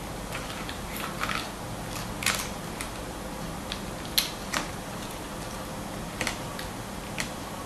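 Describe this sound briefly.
Scattered small clicks and taps of hands handling a laptop's motherboard and internal parts as it is wobbled out among its cables, over a steady background hiss.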